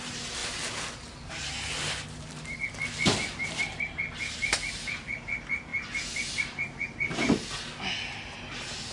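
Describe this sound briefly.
Rustling, scraping and knocking as a wooden crate and a plastic bag of junk are pulled off an old amplifier.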